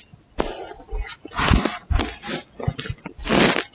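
Fabric and cushions rustling and crackling close to the microphone in irregular short bursts, the largest about halfway through and near the end.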